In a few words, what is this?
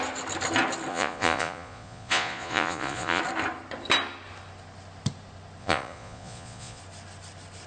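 chipping hammer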